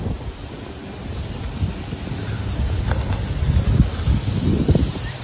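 Wind buffeting a phone microphone outdoors, an uneven low rumble.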